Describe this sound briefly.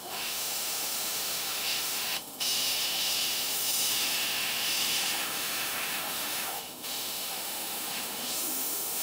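Airbrush spraying paint: a steady hiss of air, broken by several short pauses where the trigger is let off, with a few louder passes.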